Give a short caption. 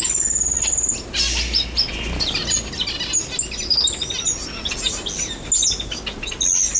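A mixed flock of small exotic aviary finches, among them Gouldian finches, parrotfinches and zebra finches, chirping and calling continuously in rapid high twitters.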